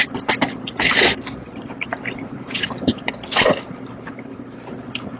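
Close-up drinking and chewing sounds as noodles and soup are taken straight from a paper cup-noodle bowl tipped to the mouth, then a single knock about three and a half seconds in as the bowl is set down on the table.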